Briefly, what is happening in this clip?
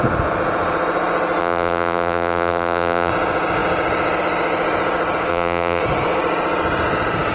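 Radio-controlled model heavy truck running: a steady diesel-engine sound from its sound module, with the thin high whine of its electric drive motor.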